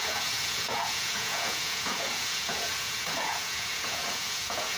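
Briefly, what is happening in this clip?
Boiled green banana pieces sizzling in oil in a kadai, stirred with a steel spoon that scrapes and clicks against the pan.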